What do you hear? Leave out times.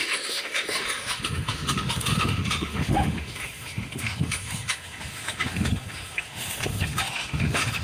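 Pair of Ongole bulls pulling a wooden spoked-wheel bullock cart across a field.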